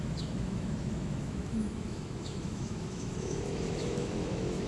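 Outdoor background noise: a low, uneven rumble, joined about three seconds in by a faint steady hum, with a few faint high chirps.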